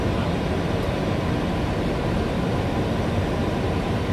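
Steady cockpit noise of a Boeing 737 in descent: the rush of air over the nose together with engine noise, unchanging and heaviest in the low end.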